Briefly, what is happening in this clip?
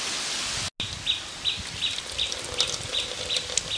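Wet squelching and dripping as hands squeeze and work soaked grated pulp in a metal tray.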